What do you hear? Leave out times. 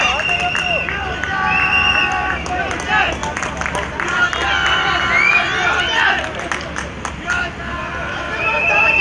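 Cricket players' voices talking and calling across the field, none of it clear speech.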